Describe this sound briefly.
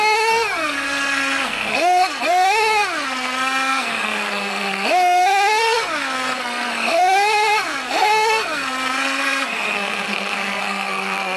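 Traxxas T-Maxx 2.5R nitro RC truck's small glow-fuel engine, heard close from a camera on the truck, revving up and dropping back in quick throttle blips, about a dozen times.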